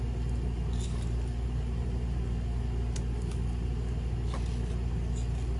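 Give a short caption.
A steady low hum, with scattered faint clicks and crinkles from double-sided tape being peeled off its backing and pressed onto a foam-board frame.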